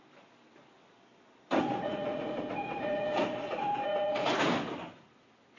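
E231 series commuter train's door-closing chime, two alternating tones, sounding over the noise of the sliding doors closing, which shut with a loud bang near the end.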